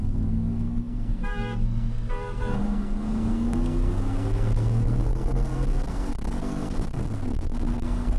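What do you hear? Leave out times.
GMC Sierra pickup engine heard from inside the cab.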